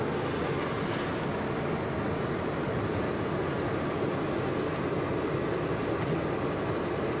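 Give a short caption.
Steady engine and road noise of a car driving slowly, heard from inside the cabin.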